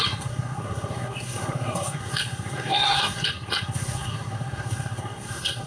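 Backyard chickens calling: a wavering, bleat-like call at the start and a second one about three seconds in, with a few short sharp clucks between, over a steady low hum.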